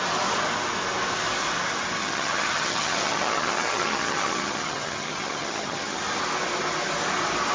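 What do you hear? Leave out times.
Handheld hair dryer blowing.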